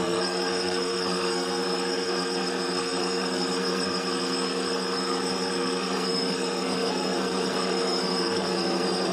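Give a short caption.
Tricopter's electric motors and propellers whining steadily, picked up by the camera on board.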